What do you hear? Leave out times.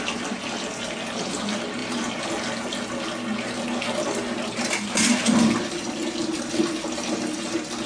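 Kitchen faucet running steadily into a stainless-steel sink while dishes are washed.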